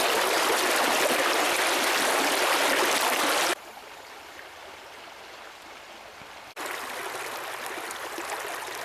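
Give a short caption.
Shallow stream water rushing and churning over stones. The level jumps abruptly several times.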